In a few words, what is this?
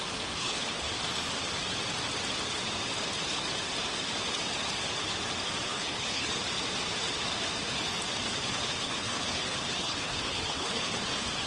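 rain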